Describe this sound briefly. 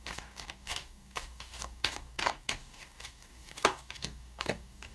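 A deck of tarot cards being shuffled hand over hand.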